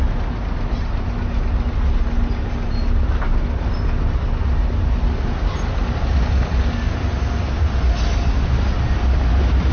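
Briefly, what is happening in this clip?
Street traffic rumbling steadily.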